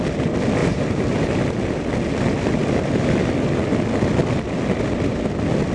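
Steady riding noise from a motorcycle on the move: wind buffeting the microphone over the engine's running drone.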